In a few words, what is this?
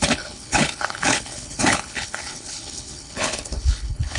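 hoe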